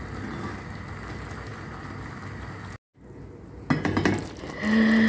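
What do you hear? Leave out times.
Thick barbecue sauce bubbling and sizzling around chicken pieces in a stainless steel pan on a gas burner, with clinks of the pan.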